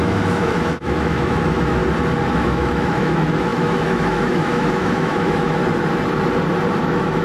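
A ship's engine running steadily, a constant mechanical hum with a steady drone underneath. The sound drops out briefly just over half a second in.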